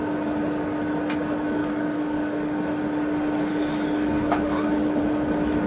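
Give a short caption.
Tatra T6A5 tram heard from the driver's cab: a steady electric hum over the running noise of the wheels on the rails.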